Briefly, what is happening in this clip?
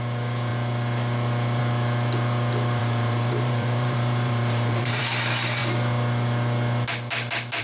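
A steady motor hum with a few sharp knocks over it.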